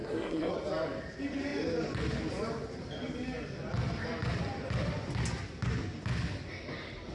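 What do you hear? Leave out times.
Basketball bouncing on a hardwood gym floor, echoing in a large hall, over indistinct chatter of players and spectators.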